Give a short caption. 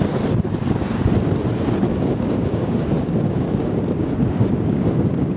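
Strong wind buffeting the microphone aboard a sailing dinghy: a steady, loud rushing noise, heaviest in the low rumble.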